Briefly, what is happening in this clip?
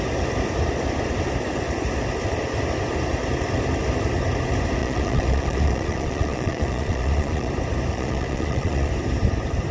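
John Deere 9630T tracked tractor's 530 hp diesel engine running steadily under load, pulling a 35-foot John Deere 2680H high-speed disk through the field, with the noise of the disk blades working the soil.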